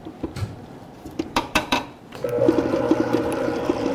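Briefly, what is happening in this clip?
Electric stand mixer beating a thick filling of glutinous rice, cream cheese and sugar.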